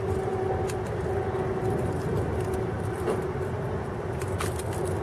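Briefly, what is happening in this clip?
Light metallic clicking of pliers against a topwater lure's treble hooks while a largemouth bass is unhooked, over a steady low hum.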